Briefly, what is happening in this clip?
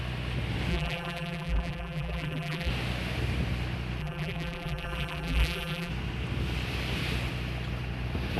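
Small fishing boat under way: the engine runs steadily as a low hum, with water rushing and splashing along the hull and wind buffeting the microphone.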